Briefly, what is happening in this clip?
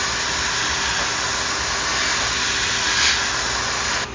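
Airbrush spraying paint with a steady hiss.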